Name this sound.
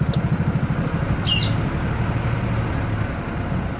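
vehicle engine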